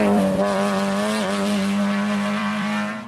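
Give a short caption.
Two rally cars pass one after the other, each engine revving hard with drops in pitch as it lifts and shifts for the bends.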